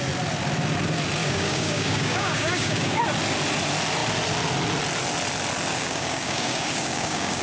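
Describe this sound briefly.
A pack of minidwarf race cars lapping a dirt oval, their small engines droning together loudly, with engines revving up and down as the cars pass through the turns.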